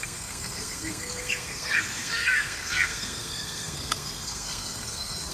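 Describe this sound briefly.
Forest ambience: birds chirping and calling over a steady high-pitched insect drone.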